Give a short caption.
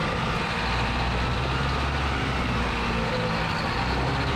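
Isuzu NPS 75-155 4x4 truck's four-cylinder turbo-diesel engine working steadily at low speed over rough off-road terrain, its note rising and falling with the throttle.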